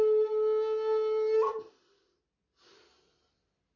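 Native American-style double flute holding one long note, which jumps briefly up in pitch and stops just under two seconds in; a faint breath follows, then silence.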